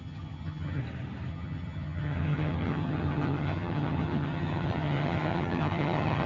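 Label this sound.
combine harvester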